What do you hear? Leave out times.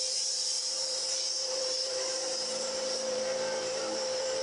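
Upright bagless vacuum cleaner running with a steady motor whine and airflow hiss as its hose wand sucks along the tile floor.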